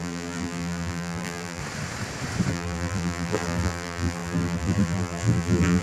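Burning brush crackling and popping over a steady low rumble, with the cracks coming thicker in the second half.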